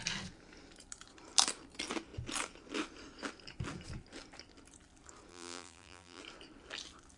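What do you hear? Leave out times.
Close-miked eating sounds: chewing with many short, sharp crunches from fried food such as fries.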